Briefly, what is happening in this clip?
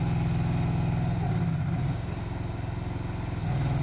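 Engine of a 2024 Agrotk KRT232 stand-on mini track loader running steadily while it is driven and its bucket worked.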